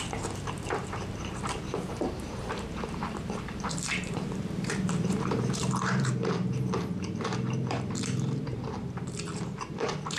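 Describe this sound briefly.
A person chewing a mouthful of rice, instant fried noodles and chilli-topped fried chicken, eaten by hand.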